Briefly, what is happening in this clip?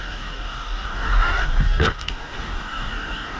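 Whitewater rapids rushing around a kayak, heard on a GoPro helmet camera with a heavy low rumble.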